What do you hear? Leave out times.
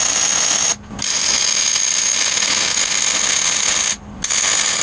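MIG welder welding steel unistrut channel: the arc crackles steadily in long runs, broken by several short stops between beads.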